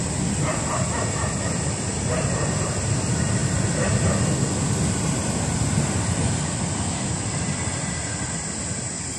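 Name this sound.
insects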